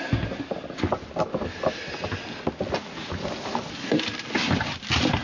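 Handling of a built-in camper vacuum cleaner's hose: irregular knocks, clicks and rustles, with two sharper knocks near the end. The vacuum motor is not yet running.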